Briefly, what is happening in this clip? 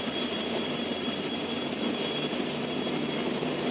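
Diesel locomotive's engine running loud and steady with a high turbocharger whine as the train pulls slowly out of the station.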